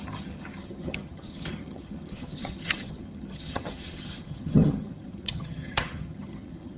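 Hands handling card boxes and packaging on a table: faint rustling and light clicks, with a soft thump about four and a half seconds in and two sharp clicks soon after.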